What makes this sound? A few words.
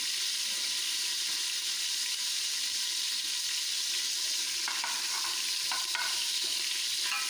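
frying oil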